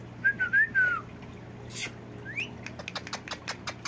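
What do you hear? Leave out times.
Short clear whistled notes.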